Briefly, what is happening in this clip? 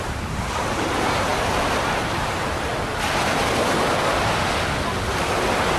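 Small waves breaking on a sandy shore.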